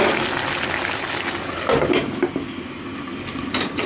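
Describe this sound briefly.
Chicken and mushroom stew simmering and bubbling steadily in a ceramic clay pot, with scattered sharp clicks of a ladle against the pot.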